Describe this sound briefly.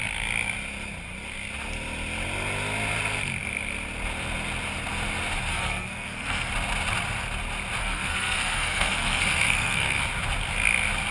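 KTM 990 Adventure's V-twin engine running under way on a dirt track, its revs rising and falling with the throttle, with wind noise on a helmet-mounted camera's microphone.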